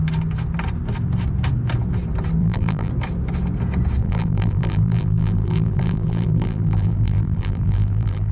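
Hand wrench turning a 10 mm window-regulator bolt inside a car door: a run of small metallic clicks, about four a second, with rubbing and scraping, over a steady low hum.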